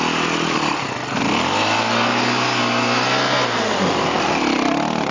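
Enduro dirt bike engine revving as it climbs past close by, the pitch rising about a second in, held under load, then dropping around three and a half seconds in as the bike pulls away.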